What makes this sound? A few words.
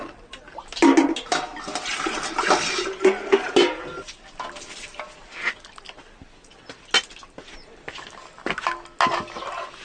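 pouring water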